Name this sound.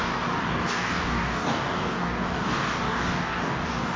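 ice skates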